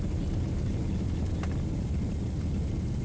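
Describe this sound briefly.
Boeing 777-300 jet engines and airflow heard from inside the cabin during landing.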